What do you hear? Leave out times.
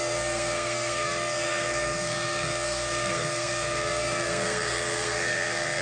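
Corded electric dog-grooming clippers with a #10 blade running with a steady buzz while clipping matted fur from a dog's armpit.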